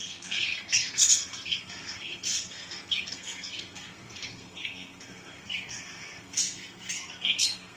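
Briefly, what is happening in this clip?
A small group of pet finches chirping and calling in short, high notes.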